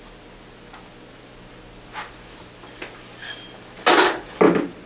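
A metal bowl being handled, giving three sharp clanks about half a second apart near the end, each ringing briefly, after a few faint taps.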